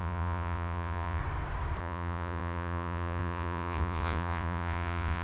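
Steady low rumble of truck engines running, with a few faint clicks about four seconds in as a tail-light bulb is worked in its socket.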